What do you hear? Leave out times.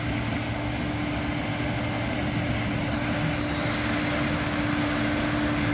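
Massey Ferguson combine harvester running while it cuts corn, its engine and machinery droning steadily.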